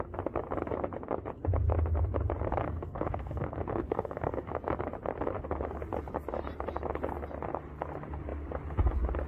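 Crowd of people talking, with wind buffeting the microphone and a deep low hum underneath that swells about one and a half seconds in.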